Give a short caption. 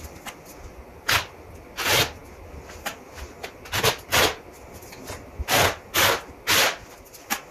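Square-notch steel trowel scraping modified thinset across drywall in short strokes, in quick runs of scrapes with pauses between them.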